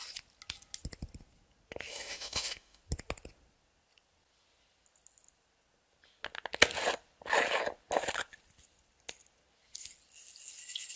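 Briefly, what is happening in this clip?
Close-up handling sounds of making slime with makeup and glitter: separate bursts of crackling, tearing noise with quiet ticks between them.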